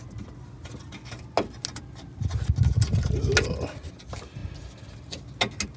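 Sporadic light clicks and metallic clinks of a bracket and bolts being handled and fitted in an engine bay, with a louder low rumble for about a second and a half near the middle.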